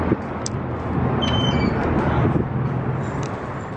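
Steady outdoor traffic noise with a low hum, and a short knock about a third of a second in as a glass door is pulled open by its metal handle. A few brief high chirps sound near the middle.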